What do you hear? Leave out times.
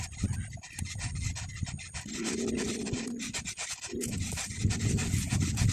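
Heavy, panting breaths of a person straining to dig a tree's root ball out of hard, compacted rice-field soil, with some scraping at the soil.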